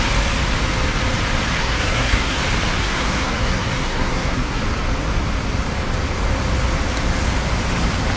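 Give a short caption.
Road traffic on rain-soaked asphalt: cars driving past with a continuous hiss of tyres on the wet road, swelling now and then as one passes close.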